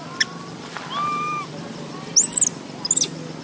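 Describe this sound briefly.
Baby macaque calling.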